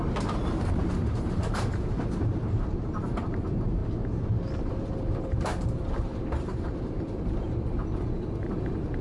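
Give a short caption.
Cabin noise of an Airbus A330 rolling along the runway and taxiway after landing: a steady low rumble.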